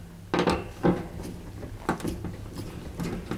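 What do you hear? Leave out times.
Screwdriver undoing the screws of a dishwasher's rail support wheels: small clicks and scrapes of metal, with a few sharper knocks.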